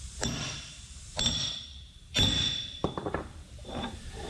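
Hammer striking metal three times, about a second apart, each blow ringing, followed by a few light knocks: driving a seal into a bore of a Caterpillar D9R equalizer bar.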